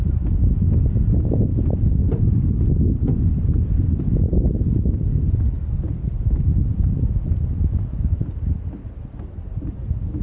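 Wind buffeting the microphone in an uneven low rumble, easing briefly about eight and a half seconds in, with footsteps on a wooden boardwalk.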